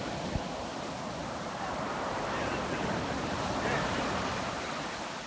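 Small waves breaking and washing up a sandy beach. The surf's hiss swells to a peak about three and a half seconds in, then eases off near the end as the water runs back.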